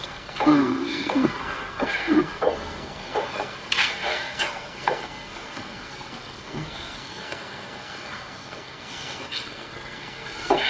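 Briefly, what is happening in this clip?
Intermittent voices with clinks and knocks of crockery and cutlery in a kitchen.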